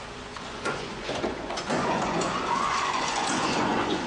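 Fujitec traction elevator's doors sliding, with two clicks about one and two seconds in followed by a steady mechanical running sound from the door operator.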